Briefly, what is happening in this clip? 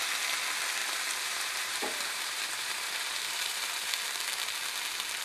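Pork, onion and kimchi sizzling as they stir-fry in a frying pan, stirred with a wooden spatula.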